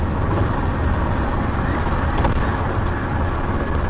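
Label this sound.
car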